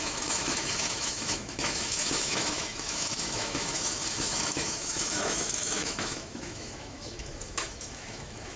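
Stick-welding arc from an ARC 200 PRO inverter welder, crackling and sizzling while cutting metal, with a short break about one and a half seconds in. The arc stops about six and a half seconds in.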